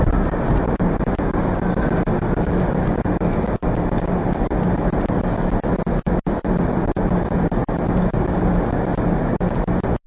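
Steady background noise of a large, near-empty indoor ice arena, a low, even hum with no distinct events, cut by a few brief dropouts in the recording.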